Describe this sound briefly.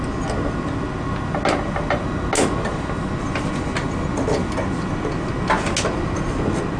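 Scattered light clicks and taps of laboratory glassware being handled.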